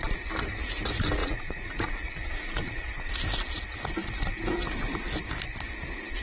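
Steady high chirring of crickets, with light rustling and scattered small clicks over it.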